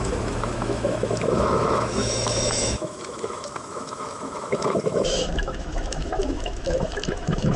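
Muffled underwater noise recorded by a diving camera, with bubbling; the sound changes abruptly twice, about a third of the way in and again past the middle, where the footage is cut.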